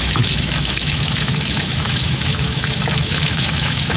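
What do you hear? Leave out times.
Whole fish frying in oil in a steel wok, a steady sizzle with scattered light clicks.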